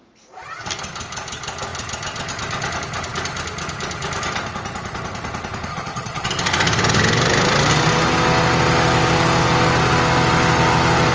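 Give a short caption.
Small four-stroke petrol engine on a BWM Pro100 wood chipper starting up: a couple of clicks.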